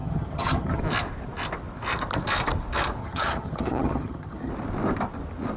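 Ratchet spanner clicking in a run of short strokes, about two a second, louder in the first half and softer towards the end, as a nut at a strut-brace mounting on the front strut top is turned.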